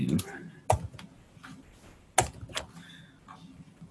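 Computer keyboard keystrokes: a few separate clicks spread over the seconds, the two loudest about a second and a half apart, as a short edit is typed.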